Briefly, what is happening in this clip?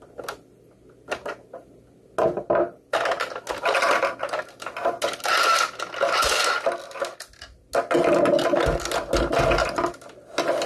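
Hard plastic parts of a Nerf Vulcan EBF-25 blaster clicking and clattering as they are handled and fitted.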